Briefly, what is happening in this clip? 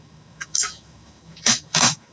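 Plastic CD jewel case clicking and tapping as it is handled and put down.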